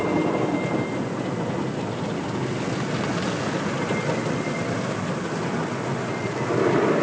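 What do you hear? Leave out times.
Automatic car wash heard from inside the car.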